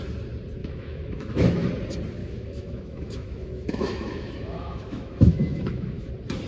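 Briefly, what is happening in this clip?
Tennis balls struck by racquets and bouncing on an indoor hard court during a backhand slice drill.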